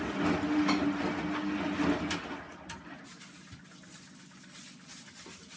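Bendix 7148 front-loading washing machine running mid-wash: its motor starts suddenly with a steady hum and a rush of noise, loud for about two seconds, then settles to a quieter steady hum.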